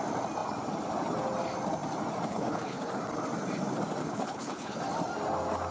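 A 7¼-inch-gauge miniature railway train running along the track, heard from on board: steady running noise of the wheels on the rails. A low steady hum joins in near the end.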